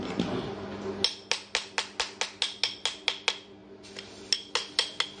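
Rapid metallic tapping, about five knocks a second in two runs with a short pause between them: a metal tool knocking on a car starter motor's housing to free a stuck part.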